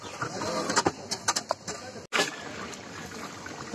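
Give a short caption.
A long metal spatula stirs mutton curry in a large aluminium cooking pot, scraping and clicking against the metal.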